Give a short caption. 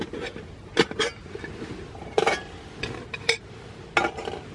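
Fire-Maple nesting camp cookware being unpacked: pots, pan and bowl clinking and knocking against each other and the table in many short separate clinks.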